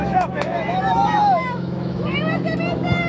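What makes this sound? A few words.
shouting voices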